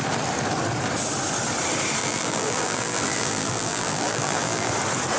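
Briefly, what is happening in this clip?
Gauge 1 live-steam model locomotives running with a goods train: a steady hiss of steam with the wheels running on the track. The sound shifts abruptly several times.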